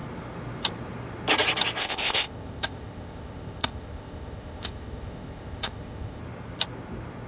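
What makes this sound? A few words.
clock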